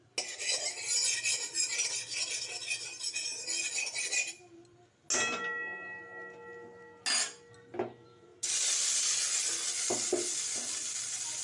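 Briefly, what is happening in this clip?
Raisins and cashews frying in ghee in a metal wok, stirred with a spatula.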